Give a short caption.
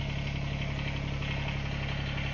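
Kubota BX25D compact tractor's three-cylinder diesel engine running steadily.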